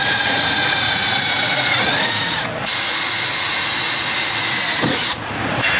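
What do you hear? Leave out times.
Milwaukee cordless drill with a step drill bit boring holes through the sheet-metal A-pillar. The motor whine sags in pitch as the bit bites.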